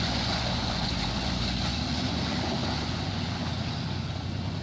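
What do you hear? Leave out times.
A 1986 Jeep Grand Wagoneer's carbureted 360 V8 runs as it drives through a muddy water hole on a dirt trail.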